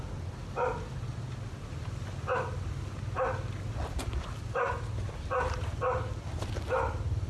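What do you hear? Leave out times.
A dog barking: about eleven short barks at uneven intervals.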